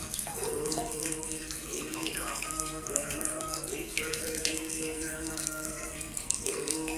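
Small decorative tabletop fountain running, its water steadily splashing and trickling into a plastic basin.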